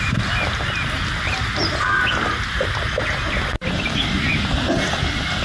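Farmyard fowl calling faintly now and then over a steady outdoor hiss, with a short knock just after the start.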